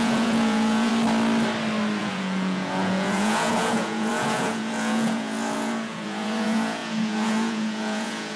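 Datsun 510 doing a long burnout: the engine held at high revs in a steady drone while the rear tyres spin and squeal on the concrete. The revs sag briefly about two and a half seconds in, then waver a little.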